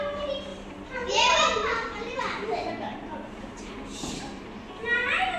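Young children playing, their high-pitched voices calling out, loudest about a second in and again near the end.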